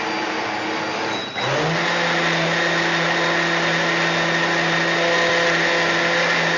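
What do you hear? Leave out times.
OmniBlend high-power blender running, briefly mixing almond milk that is already ground smooth.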